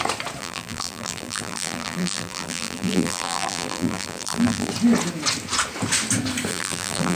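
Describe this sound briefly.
A young lamb suckling milk from a feeding bottle's teat: a faint, irregular run of quick wet clicks and smacks.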